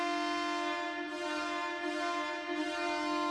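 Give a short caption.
Ottawa Senators' NHL arena goal horn sounding one long, steady blast at a constant pitch, the signal that the home team has scored.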